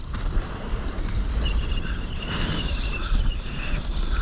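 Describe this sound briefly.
Wind buffeting the microphone of a camera on a stand-up paddleboard, over water splashing and rushing along the board as it is paddled through choppy sea.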